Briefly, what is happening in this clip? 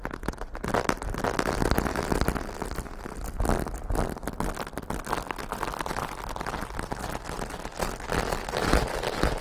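Fingertips rubbing and scratching directly on a microphone, a close, steady crackly rustling that swells and eases throughout.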